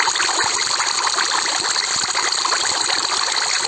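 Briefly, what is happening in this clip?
Aquarium water ambience: continuous bubbling and trickling water with a fine crackle of bursting bubbles, steady and unchanging throughout.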